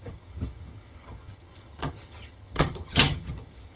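A door being handled and a person walking into the room: a run of knocks and thuds, the loudest cluster about three seconds in.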